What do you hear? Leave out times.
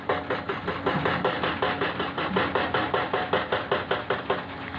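Hidromek HMK 300 tracked excavator working in broken rock: its diesel engine runs under load with a rapid, even pulsing that comes and goes. In between there is a steadier engine hum.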